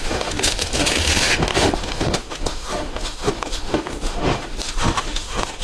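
A metal spoon digging and scraping into a mound of shaved ice, a dense crackling burst about a second in, followed by crisp, irregular crunching of the ice being chewed.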